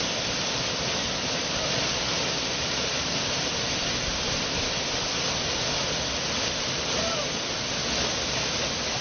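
Steady rush of heavily pouring, splashing water, loud and unbroken.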